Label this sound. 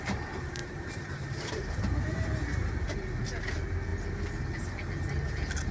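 bus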